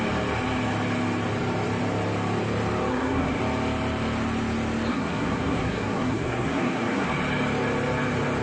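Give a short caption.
Tractor-driven chaff cutter at work: the tractor's diesel engine runs steadily under load, driving the cutter as it chops green fodder and blows it out of the delivery chute.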